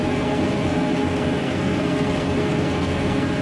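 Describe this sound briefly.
Ship's deck crane machinery running as it hoists and slews a clamshell grab of coal: a loud, steady mechanical hum made of several tones.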